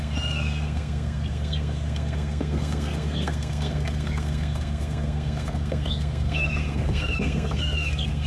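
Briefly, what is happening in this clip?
Penciled call ducklings peeping.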